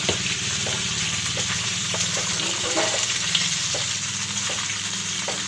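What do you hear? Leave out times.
Vinegar-marinated horse meat frying steadily in a hot pan over a wood fire.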